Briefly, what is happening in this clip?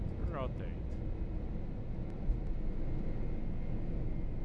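Cockpit noise of a four-engine Boeing 747 during its takeoff roll.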